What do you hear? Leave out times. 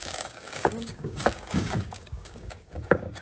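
A chef's knife sawing through a grilled cheese sandwich on a wooden cutting board: crackly crunching of the crisp toasted crust, with a few sharp clicks.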